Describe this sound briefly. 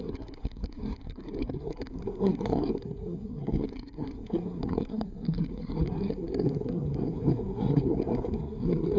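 Muffled underwater rumble of water moving around a submerged waterproof camera, uneven and deep.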